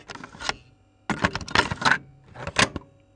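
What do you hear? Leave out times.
A hand handling a loose white board against a wooden cabinet: several bursts of clattering knocks and rattles.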